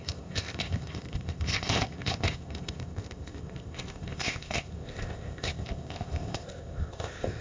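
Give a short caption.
Irregular light clicks and taps.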